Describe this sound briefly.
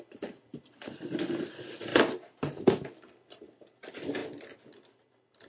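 Paper wrapping and a cardboard shoe box being handled.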